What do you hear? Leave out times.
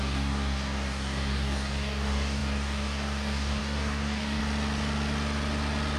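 John Deere 5045 tractor's diesel engine running steadily at an even speed while working a disc harrow.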